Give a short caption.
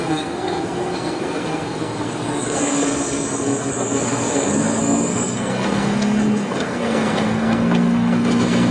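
Double-stack intermodal freight train rolling past and away.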